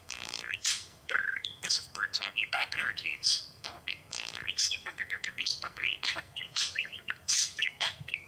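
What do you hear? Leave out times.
Budgerigar chattering and warbling: a rapid, unbroken run of short chirps, whistles and clicks.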